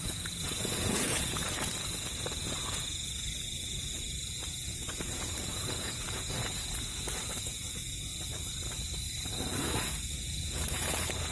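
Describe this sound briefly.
Hands rustling and pulling at a nylon fishing cast net over grass.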